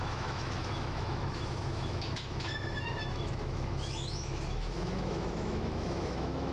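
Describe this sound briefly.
Volvo B7TL double-decker bus under way, heard from inside: a steady engine drone and road noise with a loud hoover-like whine.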